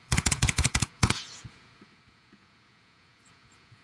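Computer keyboard keys clicking in a fast run of about nine strokes in under a second, then one more: a key pressed repeatedly to delete a word of typed text.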